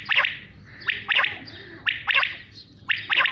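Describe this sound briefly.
Common quail calling over and over, short sharp notes coming in quick clusters with brief gaps between them.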